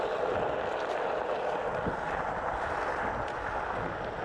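Onewheel XR rolling along a gravel and dirt trail: a steady rushing noise from its tyre on the gravel, mixed with wind on the microphone.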